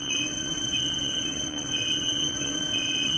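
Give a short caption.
Induction bar-heating furnace running at full power: a steady high-pitched electrical whine from the coils and power supply whose pitch dips briefly now and then, over a steady hum and machine noise.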